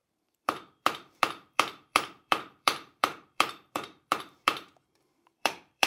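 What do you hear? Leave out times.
Blacksmith's hand hammer striking hot iron on a steel anvil, each blow ringing briefly. The blows come in runs with short pauses.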